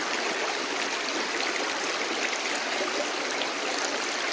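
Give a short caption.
Brook water running and burbling over stones in a steady, even rush.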